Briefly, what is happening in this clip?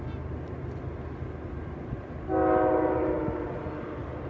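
Multi-chime air horn of an approaching CN freight train led by GE ES44AC diesel locomotives.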